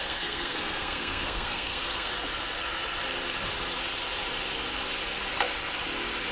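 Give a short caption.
Raw marinated chicken breasts sizzling on the hot plates of an electric contact grill, a steady hiss.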